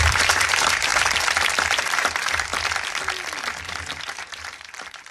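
Audience applause, many hands clapping, fading out steadily until it is almost gone.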